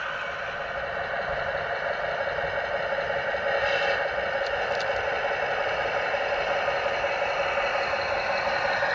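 Radio-controlled scale model of a MAZ-537 heavy truck driving: the electric motor and gearbox whine steadily, with a few light clicks about three and a half to four and a half seconds in.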